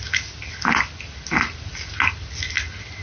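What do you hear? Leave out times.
Pomeranian licking a person's hand.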